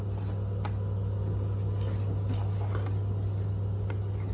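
Steady low hum, with a couple of faint clicks.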